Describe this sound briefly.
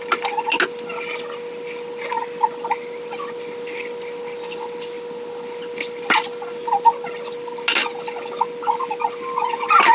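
Scattered clicks, taps and rustles from hands handling a bubble curling wand and hair.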